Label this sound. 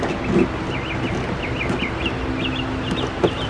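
bird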